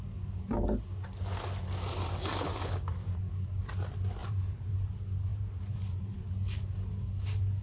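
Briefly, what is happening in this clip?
Handling at a wooden snake cage: small metal latch clicks.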